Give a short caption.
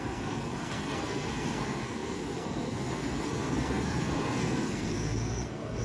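Steady rumble of surf breaking on the beach, with wind buffeting the microphone.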